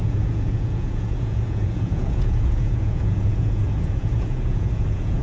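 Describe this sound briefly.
Car driving at low town speed, heard from inside the cabin: a steady low rumble of engine and tyre noise.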